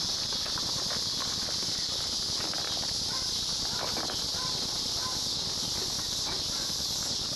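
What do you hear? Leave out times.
Steady, dense insect chorus, a high continuous buzz that never lets up.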